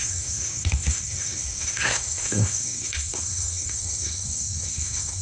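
Steady high-pitched chirring of tropical forest insects, with a few faint clicks and a soft rustle in the leaf litter.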